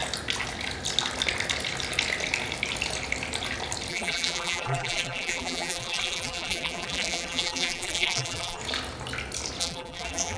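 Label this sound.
pouring water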